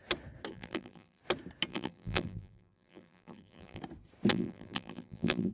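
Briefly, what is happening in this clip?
Metal hand tools on trailer brake bolts.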